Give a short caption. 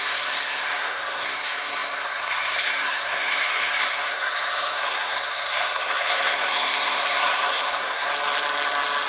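Large radio-controlled scale model helicopter hovering just above the ground: a steady, high-pitched machine whine of its engine and rotor, with several held tones.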